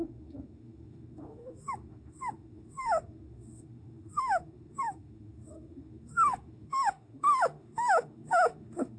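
Two-week-old German Shepherd puppy whimpering: about eleven short, high cries, each falling in pitch, coming closer together and louder from about six seconds in.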